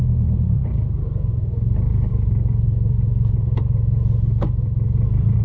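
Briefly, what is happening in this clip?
Compound-turbo Subaru engine running steadily at low revs, heard from inside the cabin, with a deep even rumble and a few faint ticks.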